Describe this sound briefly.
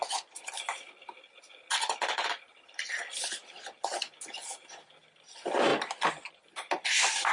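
Pages of a glossy photo book being turned by hand, one after another.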